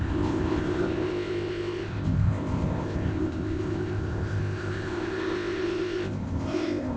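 Motorcycle engine accelerating hard through the gears: its pitch climbs, drops at a shift about two and a half seconds in, then climbs again and holds. A short rushing pass comes about six and a half seconds in, followed by other engine notes near the end.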